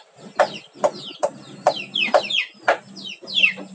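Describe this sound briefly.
Chickens clucking and chirping: many short, quick calls throughout, with scattered sharp clicks and three brief hissing bursts.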